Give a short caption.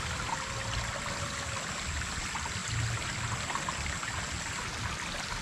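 Steady flow of a shallow stream trickling over stones, with a thin high steady tone above it.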